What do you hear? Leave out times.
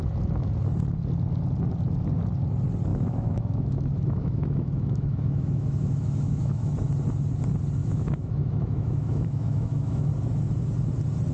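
Harley-Davidson touring motorcycles' V-twin engines running with a steady low rumble.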